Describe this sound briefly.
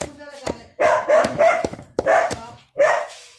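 A dog barking in quick runs of short, high yaps, with the sharp knocks of a pestle pounding resin lumps in a mortar underneath.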